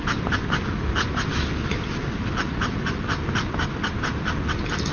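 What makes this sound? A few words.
pencil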